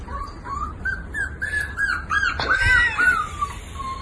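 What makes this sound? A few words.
puppy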